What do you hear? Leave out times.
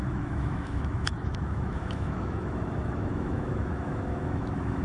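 A motor vehicle's engine running steadily.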